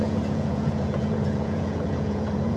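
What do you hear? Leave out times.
Compact tractor engine running steadily, driving a WM810 hitch-mounted woodchipper that spins empty, with a few light clicks of branches being handled.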